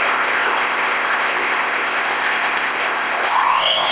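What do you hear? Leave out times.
Audience applauding steadily.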